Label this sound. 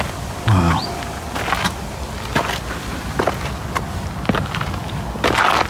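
footsteps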